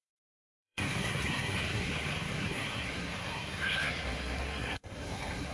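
Outdoor street noise, traffic rumble mixed with people's voices, starting suddenly about half a second in and cut off briefly near the end. A short high tone sounds about three and a half seconds in.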